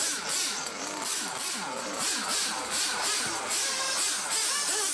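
Small glow-fuel engines of 1/8-scale radio-controlled racing cars running on the track, their buzzing pitch swinging up and down several times a second as they rev and pass.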